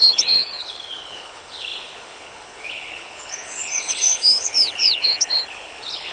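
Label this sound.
songbird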